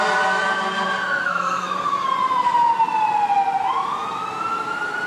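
Fire engine siren on wail: the pitch peaks about half a second in, falls slowly for nearly three seconds, then rises again near the end.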